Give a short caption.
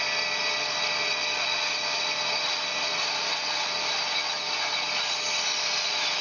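Band saw running and cutting curves through a thick wooden block: a steady motor whine under the rasp of the blade in the wood.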